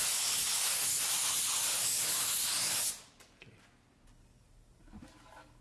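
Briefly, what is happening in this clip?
Gravity-feed compressed-air spray gun spraying lacquer.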